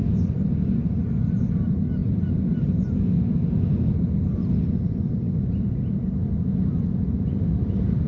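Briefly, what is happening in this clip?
Steady low rumble of the engines of a fleet of small boats working on the water.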